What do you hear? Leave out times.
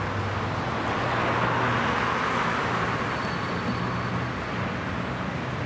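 City street traffic: steady road noise from passing cars and buses.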